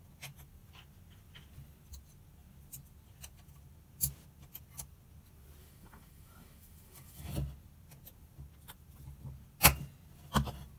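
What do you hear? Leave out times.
Scattered light clicks and taps as small metal parts of a Mikuni BS34 carburettor and a hand tool are handled during reassembly.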